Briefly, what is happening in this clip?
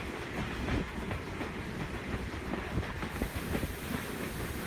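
Wheels of a passenger train coach rolling along the track with a steady rumble and a running clickety-clack of clicks over the rail joints.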